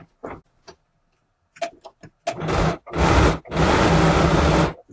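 Domestic sewing machine stitching in short runs: a few faint clicks, then three bursts of running in the second half, the last and longest about a second.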